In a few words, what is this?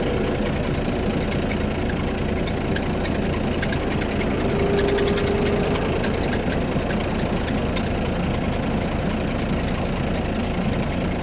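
truck engine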